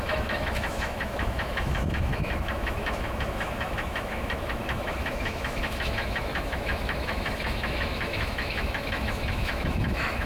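Class 33 diesel locomotive's Sulzer eight-cylinder engine idling with a steady, rapid beat, with heavier low thuds about two seconds in and again near the end.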